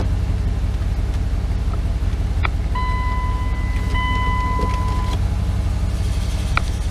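Pickup truck engine idling with a steady low rumble, with two sharp clicks from the transfer-case shift lever being moved between ranges. A steady beep-like tone sounds for about two seconds near the middle.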